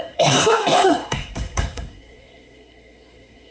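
A woman coughing: one hard cough about half a second in, then several shorter coughs and throat-clearing over the next second and a half.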